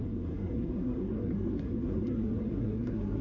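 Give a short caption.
Jet airliner cabin noise while rolling fast along the runway: a loud, steady rumble of the turbofan engines and wheels heard through the fuselage, with faint light ticks and rattles.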